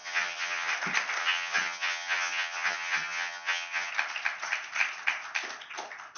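Audience applauding steadily, then dying away about a second before the end.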